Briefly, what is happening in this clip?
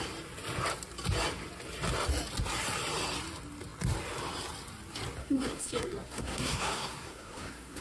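Silicone spatula stirring and scraping crisp rice cereal through sticky melted marshmallow in a saucepan, an uneven crunchy scraping with a few sharper knocks of the spatula against the pan.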